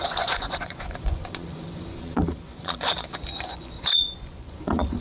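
Stainless steel baffles of a Dead Air Mask .22 suppressor clinking and scraping against each other and the titanium tube as they are worked out of it: a few scattered metallic clicks, one about three and a half seconds in ringing briefly.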